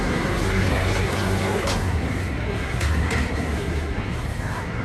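A metal ladle scraping and clanking against a wok as fried rice is stir-fried over a gas flame, with a few sharp clanks standing out. Under it runs a steady hiss of gas burners and sizzling.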